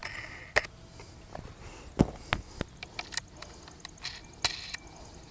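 Hands fitting washers and nuts onto the U-bolts of an inflatable-raft motor mount bracket: a handful of sharp small clicks and knocks at irregular intervals, with a brief rustle near the start.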